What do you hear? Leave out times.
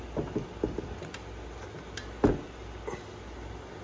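Hands handling the aluminium mount and plastic parts of a trolling motor: irregular clicks, light knocks and rubbing.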